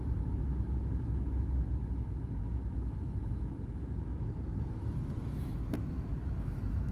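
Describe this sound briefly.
Steady low rumble of a Boeing 737-800 on its landing approach, heard from inside the cabin: CFM56 engine and airflow noise with a faint steady whine.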